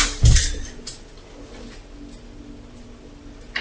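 A small pot of vanilla sugar being shaken and tapped over a dish of pudding mix: a few faint taps and rattles in the first second and one more near the end, with quiet in between.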